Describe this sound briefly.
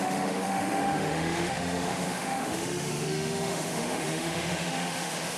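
Engines of tuned 150cc racing automatic scooters running hard on a circuit.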